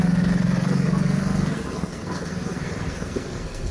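A passing motor vehicle's engine hums steadily, then fades away about two seconds in.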